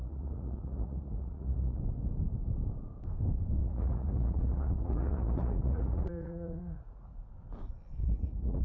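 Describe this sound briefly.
Wind buffeting the microphone as a heavy, gusting low rumble, rising and falling in strength, with scattered small clicks and knocks.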